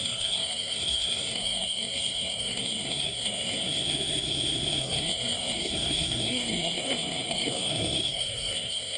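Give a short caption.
Zipline trolley's pulley wheels running along a steel cable: a whine that rises in pitch as the rider picks up speed, holds steady.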